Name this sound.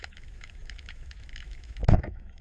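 speargun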